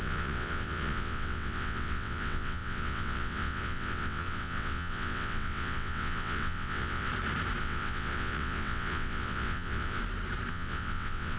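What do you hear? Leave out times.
Bushcaddy ultralight floatplane's engine and propeller running steadily under power while the plane climbs, heard from a camera mounted outside under the wing.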